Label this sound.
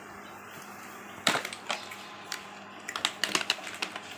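plastic toys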